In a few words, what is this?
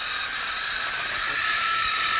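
gear motor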